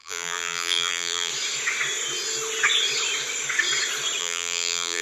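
Rainforest insects droning steadily, with scattered short chirps and a faint low pulsing about four times a second, starting just under half a second in after a moment of silence.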